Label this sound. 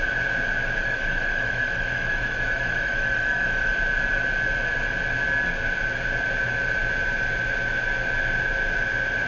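crane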